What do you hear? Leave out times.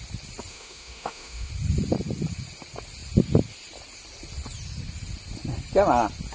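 Near-quiet forest trail with a few soft knocks and rustles.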